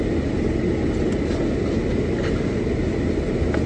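Steady low rumble of a car heard from inside the cabin, engine and road noise, with a few faint clicks.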